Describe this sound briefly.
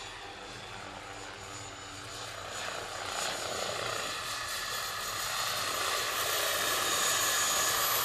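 Jakadofsky Pro X turbine and rotor of a giant radio-controlled SA-315B Lama scale helicopter in flight: a steady high turbine whine over rotor noise, with a sweeping, phasing quality as it moves.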